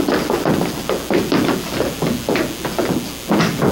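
Footsteps and short knocks on a stage floor as several people move across it, irregular, with faint voices.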